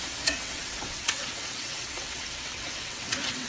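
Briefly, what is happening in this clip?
Potato wedges frying in hot oil in a cast iron skillet: a steady sizzle.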